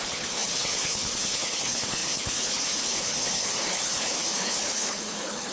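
Tattoo removal laser firing a rapid run of pulses, heard as many quick low clicks over a steady hiss. The clicks are densest in the first few seconds, and the hiss eases a little near the end.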